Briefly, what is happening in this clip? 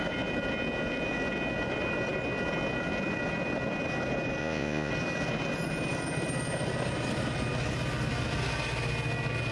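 Railroad crossing bell ringing steadily.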